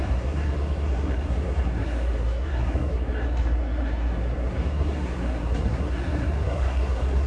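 MBTA commuter train's diesel locomotive engine running with a steady low rumble as the train moves along the station tracks.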